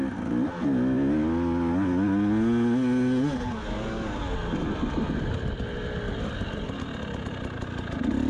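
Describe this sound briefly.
FPV quadcopter's motors and propellers buzzing. The pitch swings up and down with the throttle.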